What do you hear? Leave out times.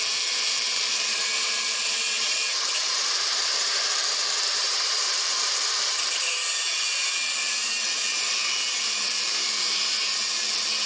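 Angle grinder with a cut-off disc running continuously as it cuts into the forge-softened high-carbon steel of an old metalworking file held in a vise. It makes a steady, high-pitched grinding whine.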